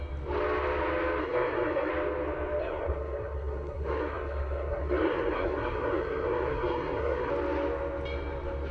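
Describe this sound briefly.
Southern Railway 630, a 2-8-0 steam locomotive, blowing its steam whistle for a grade crossing.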